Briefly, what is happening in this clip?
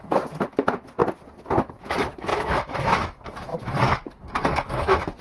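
Hydraulic floor jack being pumped by its long handle to lift a go-kart.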